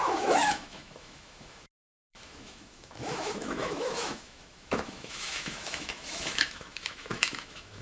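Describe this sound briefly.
Zipper of a camera backpack being drawn along in several quick runs, between rustling and short clicks of straps and buckles as the bag is closed and packed.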